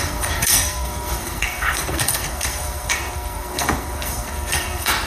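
Irregular light clicks and taps, about half a dozen sharper ones, from hands and a small Torx driver working at a Land Rover LR3's bonnet latch and alarm sensor assembly while it is being unscrewed and removed.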